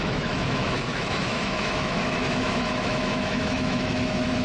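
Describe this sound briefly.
A freight train of covered box wagons rolls past behind its locomotive.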